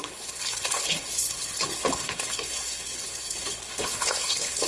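Wooden spoon stirring a thick gumbo base in a stainless steel stockpot, with irregular soft knocks and scrapes against the pot over a steady faint hiss.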